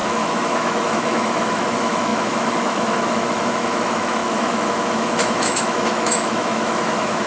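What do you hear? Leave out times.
Milling machine spindle running steadily.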